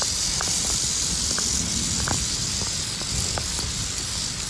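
Timber rattlesnake rattling: a steady, even buzz, the defensive warning of a snake being handled with tongs. A few light ticks are heard over it.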